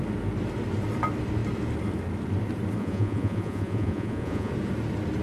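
Thin-sliced venison, peppers and bamboo shoots sizzling steadily in a hot wok for a stir-fry, with a short tap about one and a half seconds in and another near the end.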